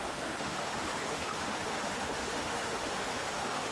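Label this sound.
stream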